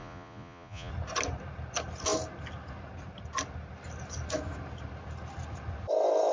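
Small metal clicks and clinks from a wrench and a brass compression fitting as the copper oil line is tightened onto an oil pressure gauge, about half a dozen scattered taps. Near the end a steady droning noise starts abruptly.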